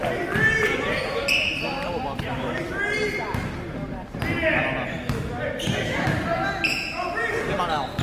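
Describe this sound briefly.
Basketball game sounds echoing in a large gym: a ball bouncing, sneakers squeaking on the hardwood floor and indistinct voices.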